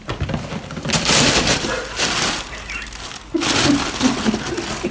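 Crinkly rustling as a kitten scrambles about by a plastic bag, in two spells: a louder one about a second in and a second one about three and a half seconds in.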